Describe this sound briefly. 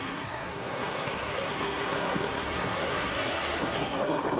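Motorcycle riding through city traffic.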